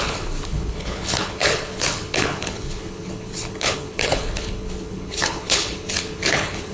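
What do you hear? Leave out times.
Oracle card deck being shuffled by hand.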